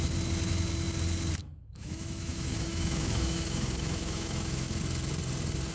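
Cordless drill driving a screw through a corrugated metal roof panel, the motor running at a steady pitch. It stops briefly about one and a half seconds in, then runs again.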